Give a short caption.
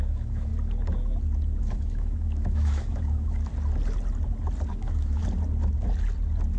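A fishing kayak moving across the sea: water splashing and sloshing against the hull over a heavy low rumble of wind on the camera's microphone.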